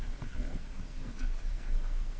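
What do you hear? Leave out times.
Scattered small clicks and scuffs of hands, boots and clothing against rock as a person squeezes through a narrow cave passage, over a steady low rumble.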